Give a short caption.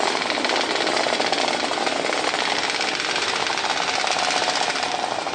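Twin-engine jet airliner landing.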